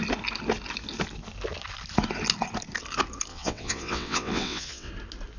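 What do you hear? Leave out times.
Close-miked chewing of a mouthful of yeolmu-bibimbap, with many small crunches from the raw vegetables and bean sprouts.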